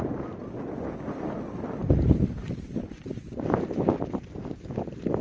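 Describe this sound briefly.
Quick, regular footsteps of a hiker moving fast on a dirt trail, with wind buffeting the microphone.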